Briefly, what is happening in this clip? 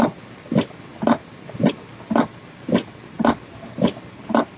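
Hand-made low-temperature-differential Stirling engine running on the warmth of a hand.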